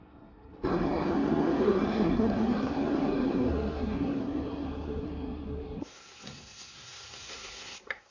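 A loud steady noise with a low hum starts suddenly about half a second in and stops abruptly about five seconds later. Then food sizzles frying in a pan on a gas stove, with a few sharp knocks of a spatula in the pan near the end.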